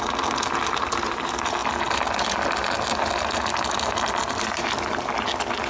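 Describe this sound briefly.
Broth bubbling at a steady boil in a divided stainless steel electric hot pot.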